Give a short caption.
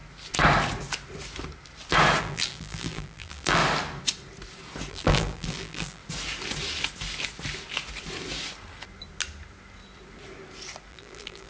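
Kitchen handling sounds from bread making: scattered clicks and knocks.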